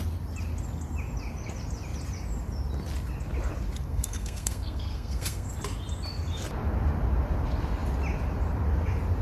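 Small birds chirping in short, repeated calls over a steady low rumble, with scattered sharp clicks.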